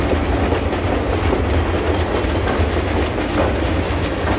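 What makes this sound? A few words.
freight train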